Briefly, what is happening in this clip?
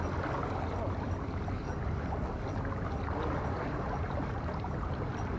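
Steady seaside ambience: a wash of water and wind noise with a low, steady hum underneath.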